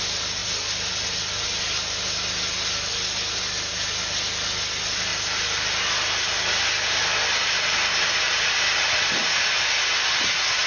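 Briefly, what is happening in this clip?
Saddle-tank steam locomotive standing, letting off steam with a loud, steady hiss.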